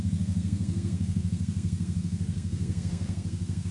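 A low, steady mechanical hum, like a motor or engine running, with a fast, even pulse of about a dozen beats a second.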